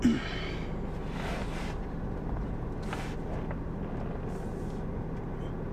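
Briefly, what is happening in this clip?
Steady low hum of the car's running engine and climate-control fan heard in the cabin.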